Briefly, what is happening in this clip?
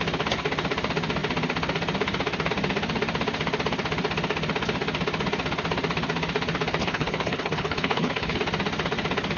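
Light truck's engine idling steadily, a constant rapid chugging with no change in speed.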